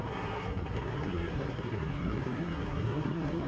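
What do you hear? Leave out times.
Modified mini stock dirt race car's engine heard from inside the car, running hard. Its pitch sinks as the driver eases off and climbs again as he gets back on the throttle, several times over.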